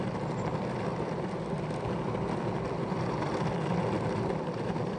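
Wowgo electric skateboard rolling along a tarmac path: a steady rumble of the wheels on the surface.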